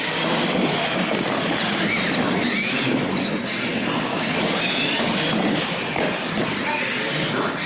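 Electric R/C monster trucks racing on a concrete floor: motors whining, with several short whines rising in pitch as they accelerate, over a steady rush of tyres and drivetrain noise. A few sharp knocks in the second half.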